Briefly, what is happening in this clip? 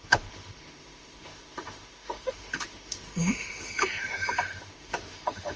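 Small clicks and ticks of screws being fitted and tightened into the back of a mini PC's metal case.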